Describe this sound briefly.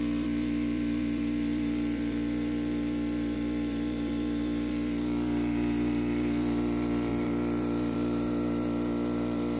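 Craftsman air compressor's electric motor and single-cylinder piston pump running steadily, a loud even humming drone.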